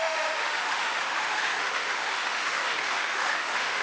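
Audience and people on stage applauding, many hands clapping steadily.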